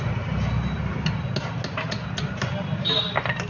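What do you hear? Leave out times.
Hammer tapping a punch against the metal top of a submersible pump motor while it is being opened up.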